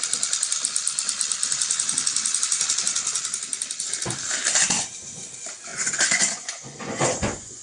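Motorised plastic toy trains running on plastic track, their small battery motors and gears whirring with a fast, even pulse. About halfway the whir stops, and several clattering plastic knocks follow as the toy engines and cars tumble and are knocked about.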